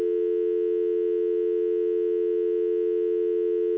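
Telephone dial tone: two steady tones sounding together, held loud and unbroken.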